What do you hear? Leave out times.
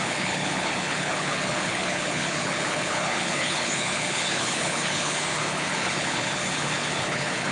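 Woodmaster WM-200B double-end CNC tenoning machine running, its spindle cutters machining tenons in wood blanks: a loud, steady, dense noise of cutters in wood.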